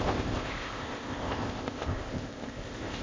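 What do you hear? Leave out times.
Wind rushing over the microphone of a skier's camera.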